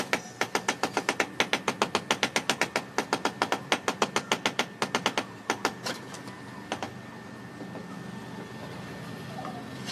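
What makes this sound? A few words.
floor tile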